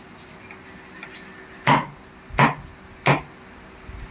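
Meat cleaver chopping grilled meat on a round wooden chopping board: three sharp chops about 0.7 seconds apart, starting a little under two seconds in.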